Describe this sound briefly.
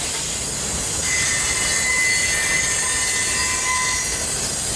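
Freight cars rolling past on a curved track, a steady rumble of wheels on rail.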